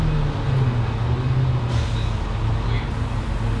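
City bus engine running, heard from inside the passenger cabin as a steady low drone, its pitch settling slightly about half a second in.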